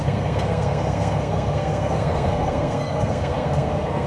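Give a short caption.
Caterpillar C9 ACERT diesel engine of a 2004 Neoplan AN459 articulated transit bus running steadily, heard from inside the bus.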